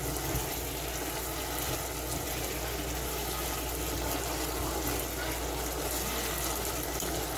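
Shrimp in a thick sauce simmering steadily in a saucepan as a spatula stirs through it, with a single short click near the end.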